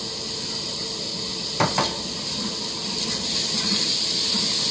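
Chopped onion starting to sizzle in hot olive oil in a large stainless steel pot, the hiss slowly building as the onion begins to sauté. A spatula or glass bowl knocks against the pot once at the start and twice about one and a half seconds in.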